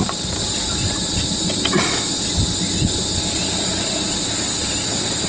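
Steady high-pitched drone of insects in dry forest. A brief voice sound comes just after the start, and a couple of faint knocks follow.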